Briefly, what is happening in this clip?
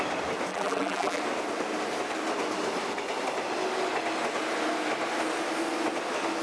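JNR steel-bodied electric trains running past on the adjacent tracks, a steady loud running noise throughout.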